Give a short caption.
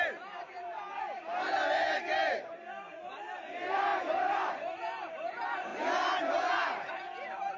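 A crowd of men shouting together.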